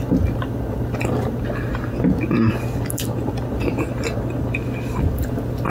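A person quietly chewing a piece of cheese, with a few brief mouth and lip sounds. The loudest come about two seconds in.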